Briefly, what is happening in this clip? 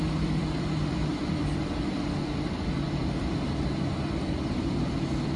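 Cabin noise of a Boeing 737-700 taxiing, its CFM56-7B turbofan engines running at low taxi power. A steady low rumble, with low hums that shift in pitch now and then.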